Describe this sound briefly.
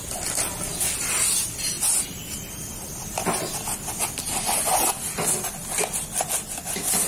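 A knife cutting through a rolled flatbread on a metal tray: irregular clicks and scrapes of the blade, over a steady hiss.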